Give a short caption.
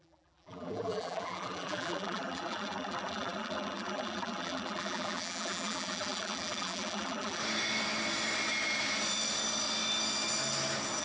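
Laguna bandsaw running and cutting through a thick wooden block.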